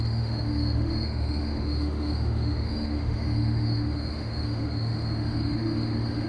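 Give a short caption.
Night insects chirping in a steady, evenly pulsing high trill, over a low steady mechanical hum.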